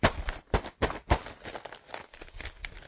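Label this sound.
wrapping paper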